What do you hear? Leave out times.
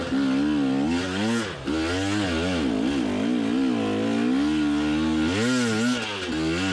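KTM 300 XC-W two-stroke dirt bike engine revving up and down in quick, repeated throttle blips, with a few steadier stretches in between.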